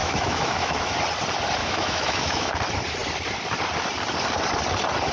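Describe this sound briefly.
Passenger train running at speed, heard from outside its open side: a steady rush of wheel and track noise with many small rattles and clicks.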